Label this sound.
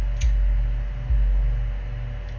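subwoofer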